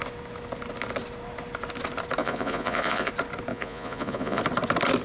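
Small irregular clicks and rattles of the Craftsman C3 impact wrench's metal gear housing and plastic parts being handled as the chuck assembly is worked loose from the motor, with a sharper click and a brief squeak near the end.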